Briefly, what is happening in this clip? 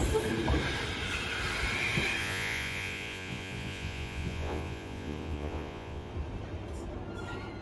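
JR East E127 series electric train pulling into the platform, rumbling closer.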